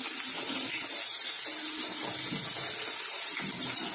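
Batter-coated bread pakoras deep-frying in hot oil in a kadhai: a steady sizzle with scattered crackles, swelling for a moment about a second in.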